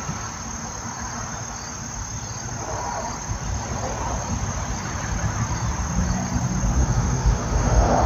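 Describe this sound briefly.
Crickets chirping in a steady high trill.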